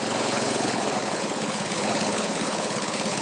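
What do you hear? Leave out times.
Briggs & Stratton Intek 15.5 HP 500cc overhead-valve engine on a ride-on mower, newly installed, running steadily.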